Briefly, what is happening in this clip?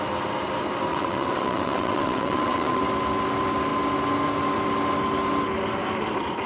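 Sur-Ron X electric dirt bike under way: its motor and chain drive give a steady whine of several tones that slowly rise and fall in pitch with road speed, over a rush of noise, with a couple of brief bumps.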